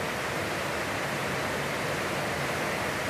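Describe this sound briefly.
Heavy, constant rain falling, an even, unbroken hiss.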